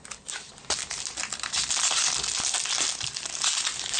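Foil wrapper of a Magic: The Gathering booster pack crinkling loudly as hands work it open, starting about a second in after a few light clicks.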